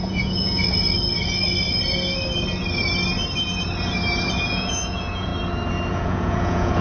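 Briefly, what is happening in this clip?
A diesel locomotive hauling bilevel commuter cars passes close by, its engine tone dropping in pitch as it goes past, with clicks of wheels over rail joints.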